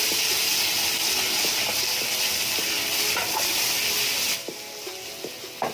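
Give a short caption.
Tomato wedges, onion and garlic sizzling in hot oil in a frying pan while being sautéed, with a spatula clicking and scraping against the pan as they are stirred.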